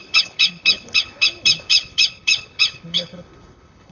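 A bird calling a fast, even series of short repeated notes, about four a second, that stops about three seconds in.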